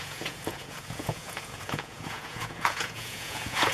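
Light rustling with scattered soft clicks as a rolled diamond painting canvas and its plastic cover film are handled and smoothed flat by hand.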